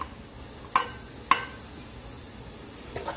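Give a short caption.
Clinks and knocks of an aluminium pudding mould against a glass serving dish as the two are turned over together.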